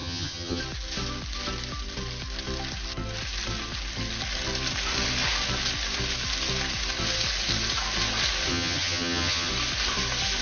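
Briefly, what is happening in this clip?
Chicken chow mein noodles and vegetables sizzling in a nonstick frying pan while being tossed and stir-fried with a utensil: a steady frying hiss under the stirring.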